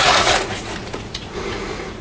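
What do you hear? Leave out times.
White plastic spoon scraping and scooping diced potatoes and sausage off a parchment-lined baking sheet, with crinkling of the baking paper and pieces tipped onto a plate.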